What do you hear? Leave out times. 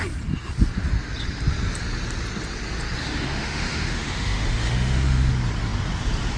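Road traffic passing on the street beside the path: a steady traffic hum.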